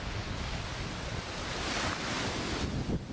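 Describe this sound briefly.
Rough storm surf breaking on the shore and against a seawall, with gusting wind ahead of a hurricane buffeting the microphone.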